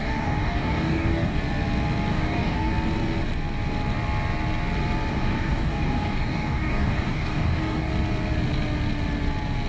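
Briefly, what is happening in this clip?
BMW S1000R's inline-four engine heard on board at track speed.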